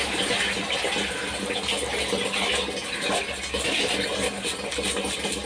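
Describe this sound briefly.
A steady rushing noise with a low rumble, over which a knife makes faint, scattered cuts through leafy greens held in the hand.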